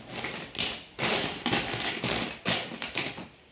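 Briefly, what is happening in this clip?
Felt-tip marker scratching rapidly back and forth on paper in a dense, steady scribble.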